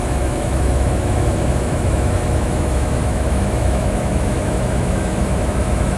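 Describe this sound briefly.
Steady hum of running building machinery with an uneven low rumble underneath and a few faint steady tones in it.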